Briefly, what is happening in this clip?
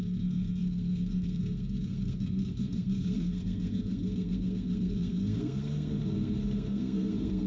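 Classic Formula 1 car engine idling.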